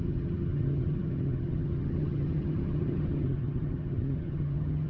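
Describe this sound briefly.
Car driving on a wet road, heard from inside the cabin: a steady low engine and tyre rumble whose hum shifts in pitch now and then, with a hiss of tyres on wet tarmac.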